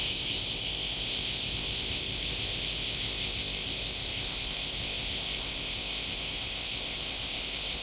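Chorus of summer cicadas in the street trees: a loud, dense high buzz that pulses rapidly and evenly throughout. Faint low rumble of road traffic underneath.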